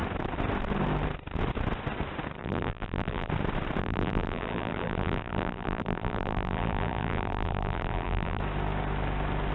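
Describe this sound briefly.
Steady loud buzz carried on the audio of an FPV quadcopter's analog video link, with a few brief dropouts.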